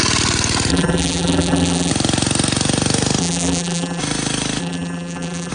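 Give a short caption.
Small single-cylinder Chinese 196cc diesel engine on a ride-on kart running under load as it drives past.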